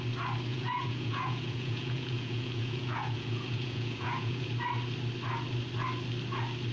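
A voice making about a dozen short, high yips in an imitation of a fox, spaced unevenly, over a steady low hum.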